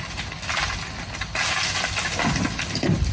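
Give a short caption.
Scattered knocks and clunks from coaling work on a steam tank locomotive, about seven irregular strikes over a low steady rumble.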